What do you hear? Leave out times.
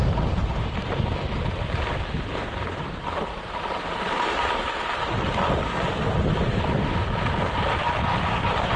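Skis scraping over hard-packed snow during a descent, mixed with wind rushing over the microphone.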